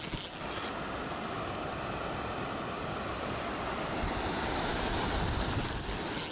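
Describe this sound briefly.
A spinning reel whirring in several short, high metallic bursts as a hooked channel catfish is played and reeled in. Underneath runs the steady rush of a small waterfall.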